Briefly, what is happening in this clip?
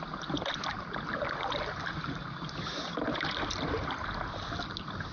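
Kayak paddle strokes in calm river water.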